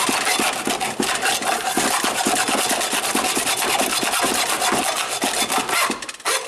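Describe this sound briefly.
Hacksaw cutting through the steel can of a used spin-on oil filter held in a bench vise: loud, continuous rasping strokes with a steady ringing note underneath.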